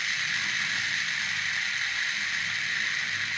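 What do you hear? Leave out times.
LED fidget spinner whirring on its 608 ball bearing.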